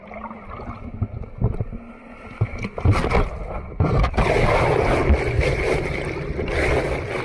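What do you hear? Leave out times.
Whitewater rushing and splashing over a kayak-mounted camera as the kayak tips over in the rapids, with gurgling while the camera is under the water.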